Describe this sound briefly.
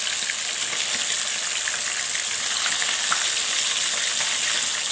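Flour-coated fish fillets frying in hot oil in a frying pan.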